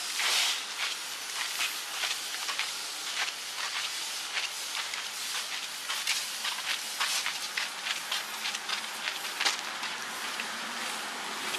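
Steady rushing hiss with many short, irregular crackles.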